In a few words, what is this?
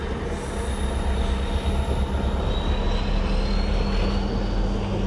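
train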